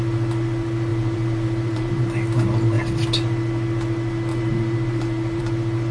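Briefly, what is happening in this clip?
Steady low electrical hum with a faint scattered ticking of computer mouse or keyboard clicks.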